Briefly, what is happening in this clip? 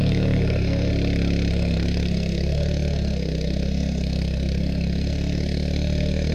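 Side-by-side UTV engine running steadily close by, its pitch holding nearly level.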